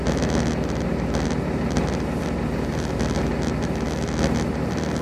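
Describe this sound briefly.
Diesel semi-truck engines idling with a steady hum.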